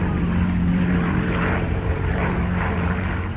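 Avro Lancaster bomber's four Rolls-Royce Merlin V12 engines droning steadily as it flies past overhead.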